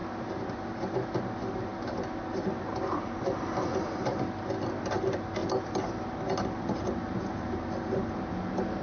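Light, scattered clicks and taps of small metal parts being handled and fitted together by hand on a steel flat-bar bracket, over a faint steady hum.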